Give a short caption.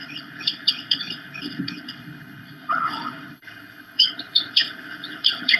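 Bald eagles at the nest giving short, high chirps.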